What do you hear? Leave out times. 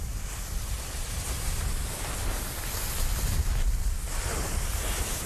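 Coloured smoke fireworks burning with a steady hiss, under heavy wind rumble on the microphone.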